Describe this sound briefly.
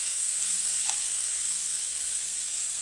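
Onion-tomato masala frying in oil in a non-stick kadai, sizzling steadily as a wooden spatula stirs it through.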